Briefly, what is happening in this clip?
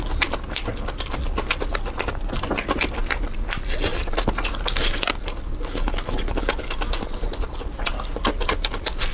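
Close-miked chewing of crispy battered fried chicken.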